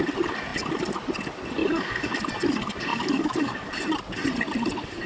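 Heavy rain on a car's roof and windshield heard inside the cabin, with the wipers sweeping, in sped-up playback.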